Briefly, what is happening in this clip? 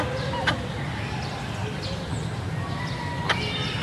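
Birds calling.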